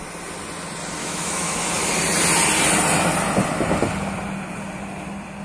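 A road vehicle driving past, its engine and tyre noise swelling to a peak about halfway through and then fading away.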